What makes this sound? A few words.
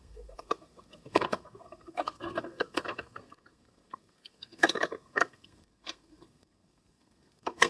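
screwdriver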